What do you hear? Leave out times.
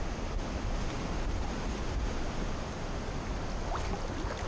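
Steady rush of shallow creek water running around a kayak as it drifts downstream.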